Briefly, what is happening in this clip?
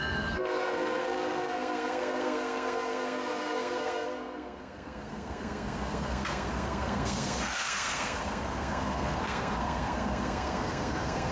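Freight locomotive horn sounding.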